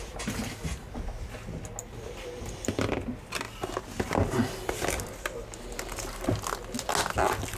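Plastic shrink wrap on a sealed box of trading cards crinkling as the box is handled and the wrap is torn open: scattered sharp crackles, sparse at first and much busier about six and a half seconds in.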